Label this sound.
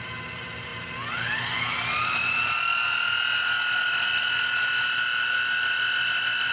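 milling machine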